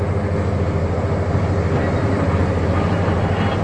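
Hitachi KMC870 demolition excavator's diesel engine running steadily, a low even drone as it holds and slowly shifts its long telescopic demolition boom.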